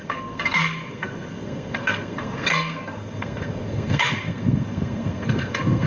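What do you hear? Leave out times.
Manual post driver pounding a steel T-post into the ground.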